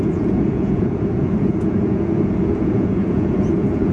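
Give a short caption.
Cabin noise of a Boeing 737-500 taxiing after landing.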